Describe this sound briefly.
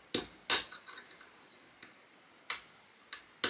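Hammer blows on a punch set against the stuck extractor of a Carcano rifle bolt held in a bench vise, the sound of metal striking metal. A few separate taps come first.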